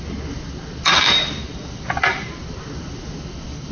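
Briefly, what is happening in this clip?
Seasoning containers and small dishes being moved and set down on a kitchen counter.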